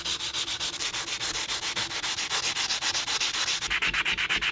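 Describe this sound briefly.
Abrasive rubbing on a brass lamp part.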